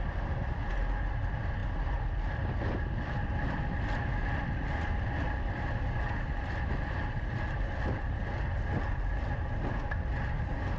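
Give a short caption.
Wind rushing over the microphone and tyre noise from a road bike descending at speed, a steady rumble with a constant hum.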